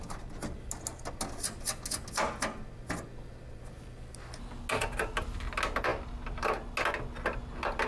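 Irregular light clicks and taps of hands handling wires and small hardware in an NCAT furnace's metal tray and frame, sparse at first and coming more often from about halfway through.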